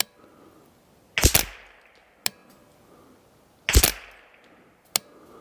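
JP15-22 .22 rimfire AR-style rifle fired one shot at a time: two sharp reports about two and a half seconds apart. Shorter single clicks fall in between.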